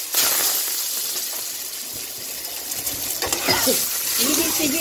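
Peeled boiled eggs sizzling in hot oil in an aluminium karahi. The sizzling jumps up sharply about a third of a second in, as more eggs go into the oil, then settles into steady frying. From about three seconds in, a metal spatula scrapes and knocks against the pan as it turns the eggs.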